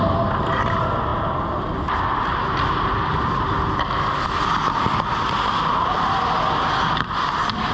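Ice hockey skates scraping and carving on rink ice over a steady background noise, with a few short, sharp clacks about seven and a half seconds in.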